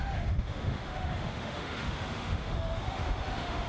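Rough sea surging and breaking against a concrete seawall, with wind buffeting the microphone.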